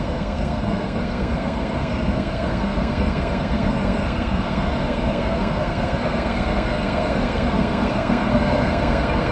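A train running along the tracks, a steady rumble that grows slowly louder.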